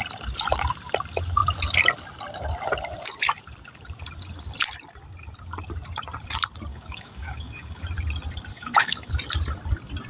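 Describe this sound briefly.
Water splashing and trickling.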